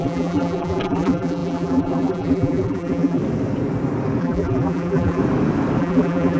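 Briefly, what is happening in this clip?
Electric motor and propeller of an RC P-51 Mustang model plane droning steadily in flight.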